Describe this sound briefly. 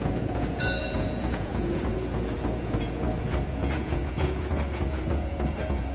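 Class 52 steam locomotive's tender and passenger coaches passing close by, wheels clattering over the rail joints.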